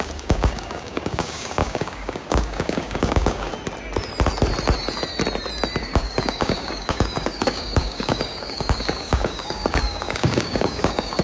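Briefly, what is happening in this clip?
Crowd-fired New Year's Eve fireworks: a dense, unbroken barrage of firecracker and rocket bangs.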